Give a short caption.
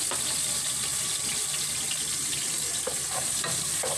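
Chopped onion and garlic sizzling in hot oil in a pot.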